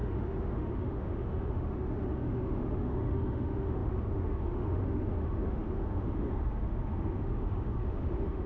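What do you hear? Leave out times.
Steady road noise inside a car cruising at highway speed: a low, even rumble of tyres and engine, with a couple of faint clicks.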